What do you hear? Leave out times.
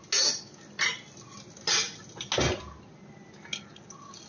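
Steel spoon scraping and tapping a heavy pan to empty the last of the fried tempering into the curry.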